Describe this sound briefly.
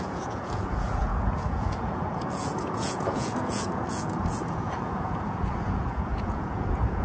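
Steady outdoor background noise with a low rumble.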